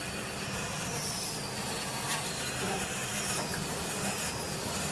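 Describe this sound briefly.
Automatic towel paper band saw and its conveyor running, with the steady hiss of the saw cutting through paper.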